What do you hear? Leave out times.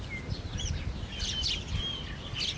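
Many birds chirping and calling, short high notes coming thick and fast.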